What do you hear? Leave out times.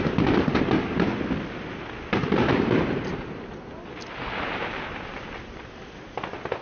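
Fireworks display.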